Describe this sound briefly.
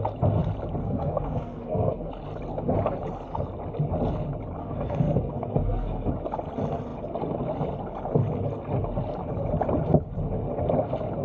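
Sea water rushing and splashing around a fishing ski's hull and double-bladed paddle as it is paddled at speed in open-sea chop. It is a steady wash with uneven surges as strokes and waves hit.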